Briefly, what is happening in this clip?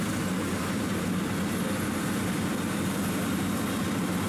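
WD115 Pro rice combine harvester running as it cuts and threshes rice: its engine and threshing gear make a loud, steady mechanical noise.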